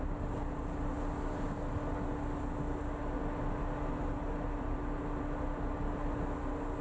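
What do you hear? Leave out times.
Ship's engines running with a steady hum, mixed with the rush of water churning along the steel hull.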